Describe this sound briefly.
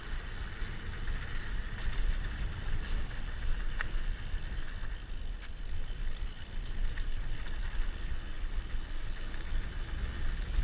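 Mountain bike riding down a dirt and gravel trail: a continuous low rumble of wind buffeting the camera microphone, with the tyres rolling over loose ground and scattered clicks and rattles from the bike.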